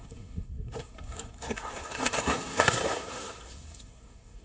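A hooked rohu thrashing and splashing at the water surface while held on a pole rod, loudest in the middle for about two seconds, then dying away.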